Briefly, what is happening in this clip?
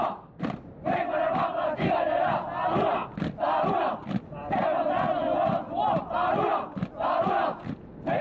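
A squad of military cadets shouting a rhythmic group chant (yel-yel) in unison, loud and forceful.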